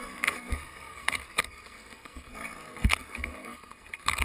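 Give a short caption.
KTM dirt bike engine being ridden hard, its pitch rising and falling as the throttle opens and closes, with frequent sharp knocks.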